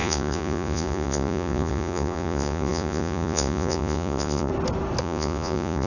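Small metal clicks and clinks, about a dozen irregular light taps with a high ring, as a small screw is handled and fitted into the aluminium balancing disc on the rotor shaft. A steady hum runs underneath.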